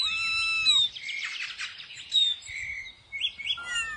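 Songbirds chirping and whistling: held whistled notes that dip at their ends, broken by quick rising chirps, in a repeating pattern.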